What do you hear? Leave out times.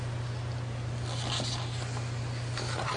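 Paper pages being turned and handled.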